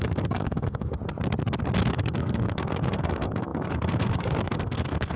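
Wind buffeting the microphone of a moving vehicle over steady low road and vehicle noise, broken by many short crackling pops.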